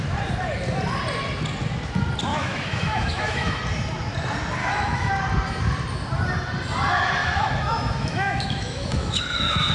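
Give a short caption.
Basketball being dribbled on a hardwood gym court amid indistinct voices.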